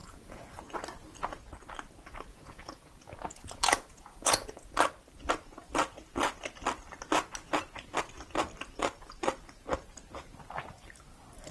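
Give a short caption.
Close-miked mukbang eating sounds: biting and chewing of cheese-topped fried rice and thick sausages, wet mouth clicks with crunching.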